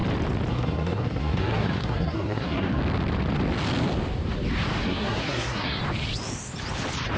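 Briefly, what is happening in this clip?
Loud, steady wind rush buffeting a helmet camera's microphone in the slipstream at a jump plane's open door, mixed with the aircraft's engine noise.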